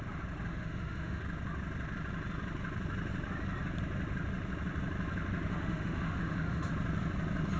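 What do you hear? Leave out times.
A CC 203 diesel-electric locomotive (GE, V12 7FDL engine) runs past at the head of a passenger train, its engine rumble growing louder as it approaches.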